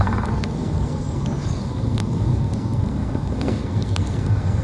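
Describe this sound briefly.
Outdoor woodland ambience: a steady low rumble with scattered sharp clicks and snaps and a few short high chirps.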